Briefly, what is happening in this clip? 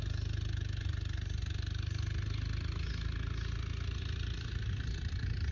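Kubota tractor's diesel engine running steadily, heard from the driver's seat.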